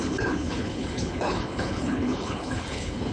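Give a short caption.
Close sounds of a person eating by hand: soft chewing and mouth sounds, with a few light clicks of fingers and food against a plate.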